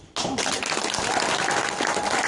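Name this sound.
applause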